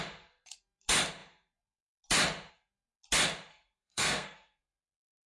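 Toy cap-gun revolver firing caps: five sharp bangs about a second apart, each with a short fading tail, with a light click between the first two.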